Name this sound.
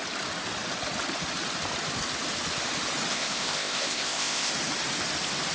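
waterfall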